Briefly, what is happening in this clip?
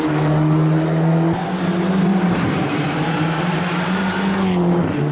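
Rally car engine running hard at high revs as the car races past on tarmac, with tyre noise.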